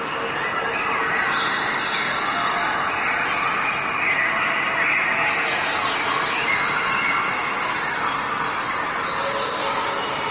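Birds chirping over a steady outdoor background hiss.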